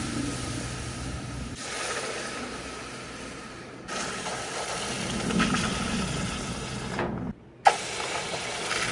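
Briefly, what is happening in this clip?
Hot copper-alloy ingots being quenched in a tub of water, sizzling steadily as they cool. A few sharp metallic knocks come through, from the ingots and tongs striking the steel tub.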